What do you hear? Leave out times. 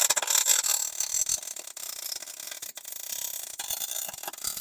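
Wire-feed welder arc crackling and sputtering as a bead is laid on a truck's winch plate.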